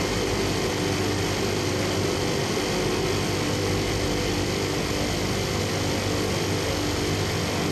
between big stacks of cooling containers - recorded during 'drone lab' workshop @ Tsonami Festival 2014
Región de Valparaíso, Chile